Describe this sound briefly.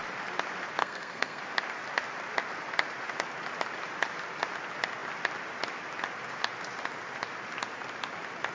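Audience applauding steadily, with many individual sharp claps standing out from the general clapping.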